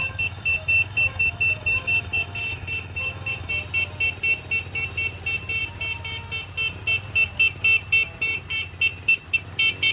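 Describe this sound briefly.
Vehicles and motorcycles in a caravan: engines running and horns sounding steady tones.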